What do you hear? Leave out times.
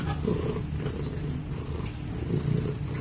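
Domestic cat purring steadily and continuously, close up, while it is being stroked.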